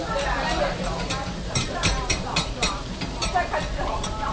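Metal spatula scraping and tapping on a hot flat-top griddle while okonomiyaki batter is pushed into a round, over a steady sizzle of frying; a quick run of about six sharp clicks comes a little under halfway in.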